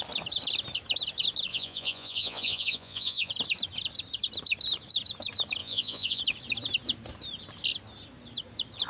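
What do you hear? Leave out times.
A brood of domestic chicks peeping continuously in high, rapid cheeps.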